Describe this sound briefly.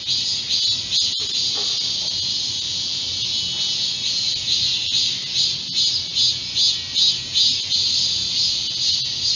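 Cicadas singing in chorus.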